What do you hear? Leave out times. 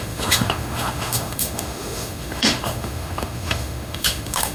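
Metal spoon and fork clinking and scraping on a large stainless steel plate in irregular clicks while someone eats.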